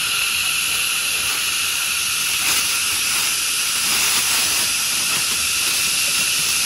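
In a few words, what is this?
insects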